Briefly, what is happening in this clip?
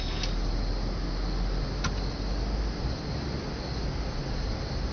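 GMC Sierra pickup starting up.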